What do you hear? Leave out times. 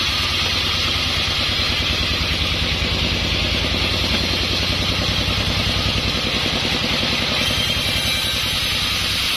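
Taiwanese-made vertical bandsaw mill running steadily, its band blade cutting lengthwise through a sonokeling (Indonesian rosewood) log.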